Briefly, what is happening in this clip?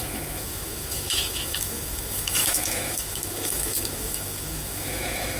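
Wooden-link watch bracelet and its steel folding clasp being handled, giving sharp little clicks and light rattles that come in scattered clusters.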